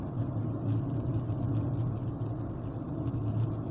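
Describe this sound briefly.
Steady low rumble of road and engine noise inside a Kia Forte's cabin while it drives along a highway.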